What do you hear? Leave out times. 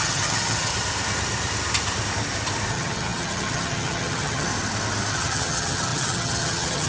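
1978 Ford F-150 engine idling steadily.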